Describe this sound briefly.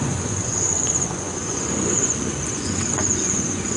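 Insects, crickets, chirring in a steady high pulsing drone, with a few small sharp clicks as snail shells and food are handled from the bowl.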